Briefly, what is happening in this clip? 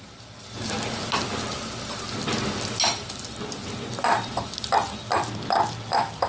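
Metal spoon stirring flour and milk into a thick batter in a glass bowl: a soft mushy rustle of the mix, broken by irregular sharp clinks as the spoon knocks and scrapes against the glass.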